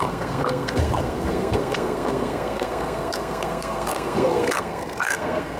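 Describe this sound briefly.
A person chewing crunchy raw vegetables, a raw Thai round eggplant among them, close to a clip-on microphone.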